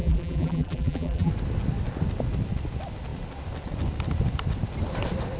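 Footsteps of a walker on a dry grassy meadow track, a steady rhythm of soft steps, with wind rumbling on the microphone. The sharper step clicks come more often in the last couple of seconds.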